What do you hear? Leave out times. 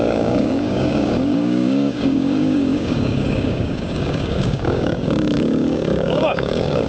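Dirt bike engine running hard, close up. Its pitch rises and falls again and again with the throttle and gear changes.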